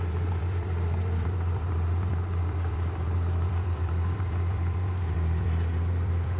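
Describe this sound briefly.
Heavy diesel engine of earthmoving machinery running at a steady speed.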